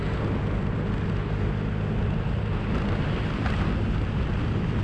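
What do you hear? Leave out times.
Scooter engine running steadily through the ride, with wind rushing over the handlebar-mounted action camera's microphone.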